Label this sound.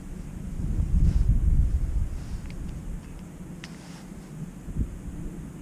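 wind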